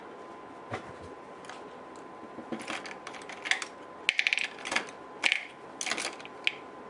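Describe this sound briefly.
Someone rummaging through makeup brushes and containers: irregular clicks, clatters and rustles of small objects being picked up, shifted and set down, over a faint steady high whine.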